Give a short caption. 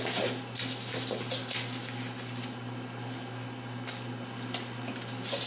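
Irregular light knocks, scrapes and scrabbling as two kittens play around a cardboard drinks case on a wooden floor, their paws skidding and the box being bumped, over a steady low hum.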